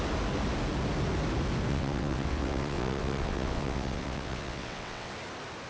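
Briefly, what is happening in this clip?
Simulated Saturn V rocket launch sound from an augmented-reality app: steady engine noise, heaviest in the low end.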